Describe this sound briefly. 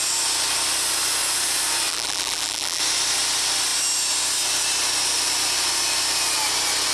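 DeWalt angle grinder with a wire wheel running against the sheet-metal seam of a rocker panel, cleaning it to bare metal for welding.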